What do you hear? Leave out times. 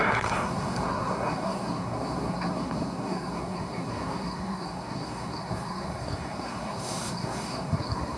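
Crickets chirping steadily, a fast, high, pulsing trill.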